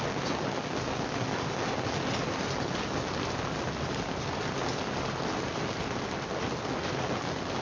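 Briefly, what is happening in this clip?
Steady rain falling and splashing on a wet brick rooftop.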